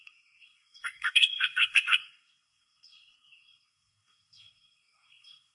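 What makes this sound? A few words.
bulbul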